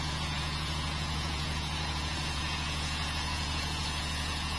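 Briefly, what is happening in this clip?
A 36-inch band saw running steadily with a low, even hum and whir while a teak log is fed along the blade.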